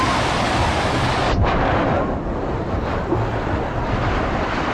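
Wind noise on the microphone over the wash of small waves breaking onto the sand.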